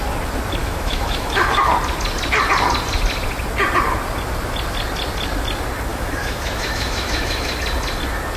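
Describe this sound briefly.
Vervet monkey calling.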